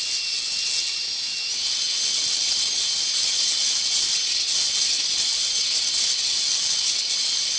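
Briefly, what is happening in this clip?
Electric hand mixer running on high, its beaters whipping chilled heavy cream in a metal bowl toward stiff peaks.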